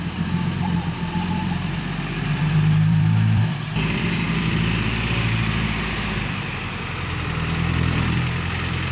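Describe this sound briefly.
Six-wheel dump truck diesel engines running.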